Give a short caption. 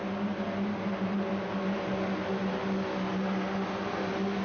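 Dodge Ram's Cummins turbo-diesel inline-six pulling a weight-transfer sled.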